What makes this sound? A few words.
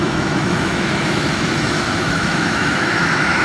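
jet engine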